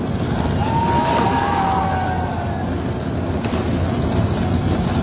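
Steady low rumble of heavy machinery, taken to be the tunnel boring machine grinding through the rock face just before breakthrough, with water jets spraying over it. Faint sliding whistle-like tones rise above it about half a second in.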